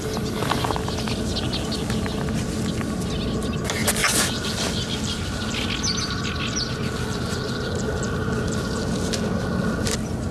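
Small birds chirping now and then over a steady low outdoor rumble, with one sharp click about four seconds in.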